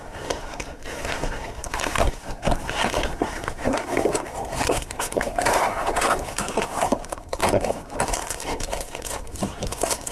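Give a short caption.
Cardboard packaging being handled and worked.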